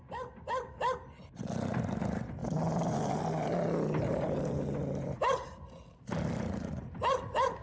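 Dog barking in short sharp barks: three quick barks, then a long low growl of about four seconds, a single bark, another short growl, and three more quick barks near the end.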